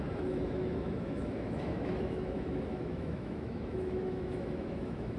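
New York City subway trains rumbling through an underground station, a steady rumble with a hum that comes and goes: one train pulling out on the far track while another approaches on the near track.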